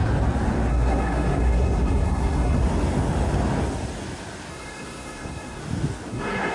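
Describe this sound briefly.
A streetcar rumbling past.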